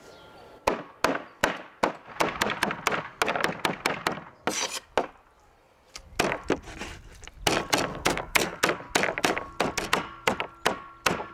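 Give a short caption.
Cleaver chopping cooked meat on a wooden cutting board.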